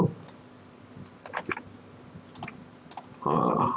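A scatter of separate sharp clicks from a computer mouse and keyboard, single clicks and short pairs spread over about three seconds.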